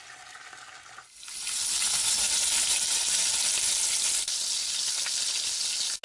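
Battered raw mango pakoda pieces sizzling as they deep-fry in hot oil in a kadai. The sizzle comes in loud about one and a half seconds in, drops to a lower level about four and a half seconds in, and cuts off shortly before the end.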